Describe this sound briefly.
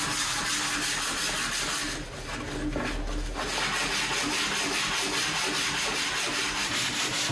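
Sandpaper rubbed by hand along a wooden pickaxe handle in quick back-and-forth strokes, a dry, repeating rasp.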